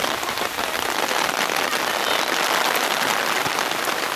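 Rain falling steadily, with a dense run of irregular drop ticks close to the microphone.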